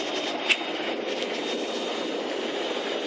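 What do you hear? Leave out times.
Small dog jacuzzi tub running, its jets churning the water into bubbles with a steady rushing noise.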